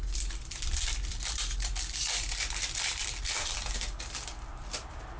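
A trading card pack's wrapper being torn open and crinkled, with a quick run of sharp rustles and clicks over a steady low hum.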